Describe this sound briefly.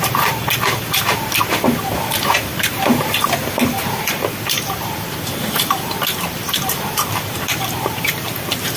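Close-up eating sounds: a person chewing and smacking on fermented water rice and fried potato bhujia, eaten by hand, with many short clicks and crunches throughout.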